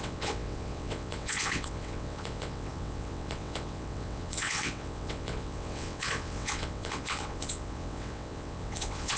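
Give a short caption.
Computer keyboard keys tapped in short, irregular clusters, over a faint steady fan hum.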